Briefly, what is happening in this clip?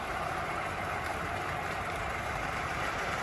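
A steady, dense rumbling noise from a light-and-sound show's soundtrack over outdoor loudspeakers, growing slightly louder.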